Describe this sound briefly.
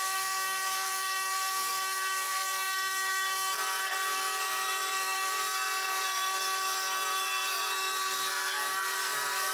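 An electric power tool's motor running with a steady whine.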